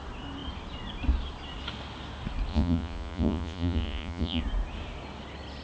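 Birds chirping in the background, with a few soft bumps and a click of hands handling the camcorder and its lens filter.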